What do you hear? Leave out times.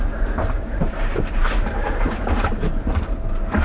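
Scattered knocks, clicks and rustling of someone handling cans and boxes in a small storeroom.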